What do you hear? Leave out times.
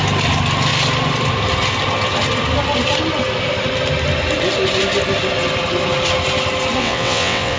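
Steady mechanical hum with a faint held tone, the low end swelling and fading, with faint voices in the background.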